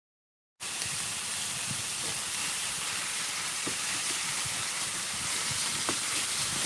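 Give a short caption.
Shredded chicken, onions and barbecue sauce sizzling steadily in a hot pan.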